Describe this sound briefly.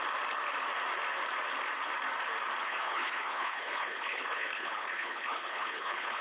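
A group of people applauding.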